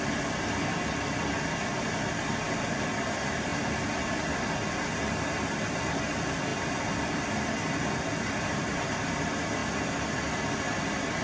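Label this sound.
machine noise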